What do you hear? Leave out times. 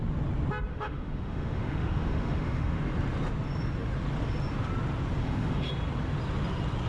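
Motorcycle engine running steadily in slow, congested city traffic on a wet road, under a continuous wash of traffic noise.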